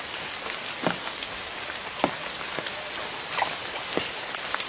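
Water splashing and plopping at a pond's surface as a hooked fish thrashes near the bank: a few sharp irregular splashes over a steady watery hiss.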